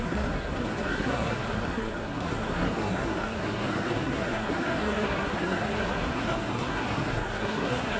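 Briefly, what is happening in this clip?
Inside the driver's cab of a coach cruising on the highway: the bus engine holds a steady drone under a continuous rush of tyre and road noise. The drone sinks slightly in pitch over the stretch.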